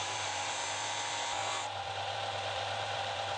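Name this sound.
disc sander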